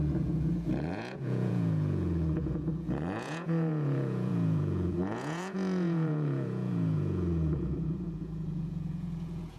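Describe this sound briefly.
Toyota MR2 ZZW30's 1ZZ-FE four-cylinder engine idling through a custom TIG-welded stainless steel exhaust with a valve and twin tips.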